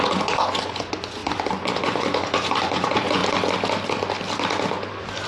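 A small stirrer clicking and scraping against the inside of a stainless steel tumbler as white mixing material is stirred, in quick irregular taps throughout.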